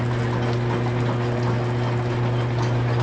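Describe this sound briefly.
Antique Star lathe's change gears and line-shaft drive running steadily and pretty quiet.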